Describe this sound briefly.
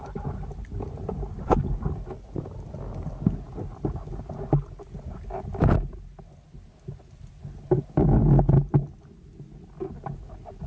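Muffled underwater noise picked up through a camera's waterproof housing as a diver swims: low rumbling water movement with scattered clicks and knocks.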